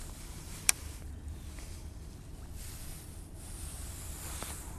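Wind rumbling on the microphone, low and steady, with a single sharp click about a second in.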